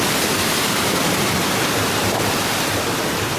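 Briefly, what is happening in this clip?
Sea waves washing and breaking against rocks, a steady surging rush, with wind buffeting the microphone.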